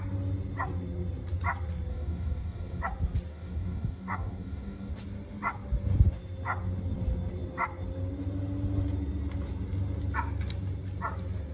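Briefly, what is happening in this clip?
Corded electric lawn mower running steadily with an even motor hum while cutting thick grass.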